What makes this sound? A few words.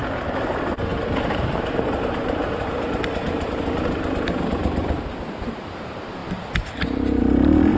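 dirt bike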